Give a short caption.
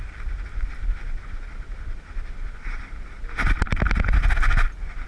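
Handling noise of a dog-worn GoPro.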